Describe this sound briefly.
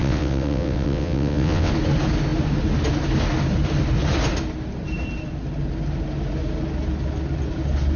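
Scania OmniTown bus heard from inside the saloon while driving.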